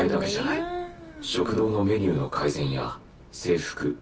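Speech: an anime character's dialogue in Japanese, with one drawn-out syllable that rises and falls in pitch about a second in.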